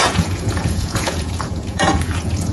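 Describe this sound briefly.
A metal spoon stirs a thick cream sauce in a frying pan, with a handful of short scrapes and clinks of the spoon against the pan.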